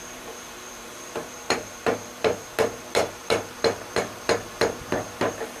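Cross-feed screw of a 14½-inch South Bend lathe being turned and drawn out of the cross slide. It gives a regular series of sharp metallic clicks with a short ring, about three a second, starting about one and a half seconds in.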